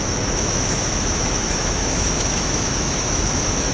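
Steady high-pitched insect chorus, one unbroken drone.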